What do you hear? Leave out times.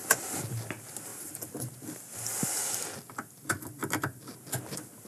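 Wire harness connectors being pushed back onto a washer drain pump's terminals by hand: a scatter of small clicks and handling noises.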